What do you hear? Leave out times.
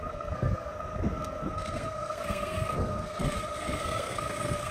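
Belt-driven wood lathe running with a steady hum while a turning gouge cuts the spinning wooden piece, giving a scraping hiss with occasional low knocks.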